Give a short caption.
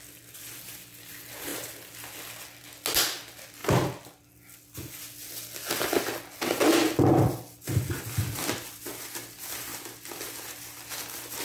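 Thin plastic bags and disposable plastic gloves crinkling and rustling in irregular bursts as hands open the bags and pack blocks of white cheese into them.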